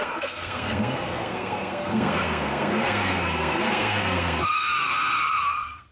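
A vehicle engine accelerating, its pitch rising again and again like gear changes. A higher wavering tone takes over near the end, then the sound cuts off.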